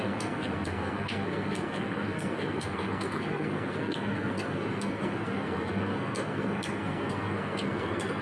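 Fingers mixing rice and mutton curry on a metal plate, making many small irregular sticky clicks and squelches over a steady background hum.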